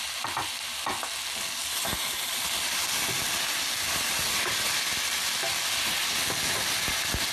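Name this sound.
frying food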